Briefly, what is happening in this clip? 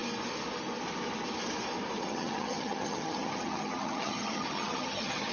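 Popcorn processing machinery running with a steady, loud mechanical din.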